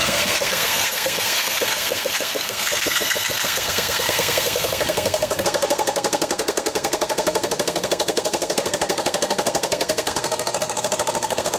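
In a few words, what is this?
engine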